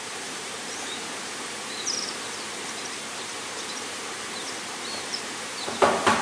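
Scattered short, high chirps of small wild finches (wild canaries) over a steady outdoor hiss. Two short, loud clattering knocks come close together about five and a half seconds in.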